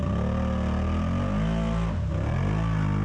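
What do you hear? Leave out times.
Unlimited-class mud-racing machine's engine revving hard at high rpm.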